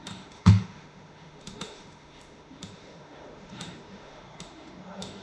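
Sharp, quiet clicks of a computer mouse, roughly one a second, with one much louder click and thump a little under half a second in.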